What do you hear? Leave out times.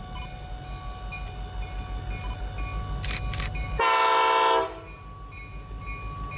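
Restored Nathan six-chime steam whistle on US Sugar 148 blowing a long blast, a short one and another long one, each a chord of several notes sounding together.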